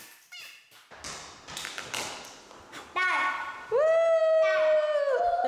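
A few knocks and taps with breathy noise, then two long, loud, high-pitched held shouts from a voice, the second lasting more than a second.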